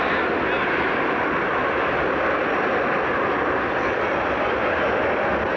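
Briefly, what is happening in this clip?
Concorde's four Olympus 593 turbojets running loud as it makes a low pass over the airfield.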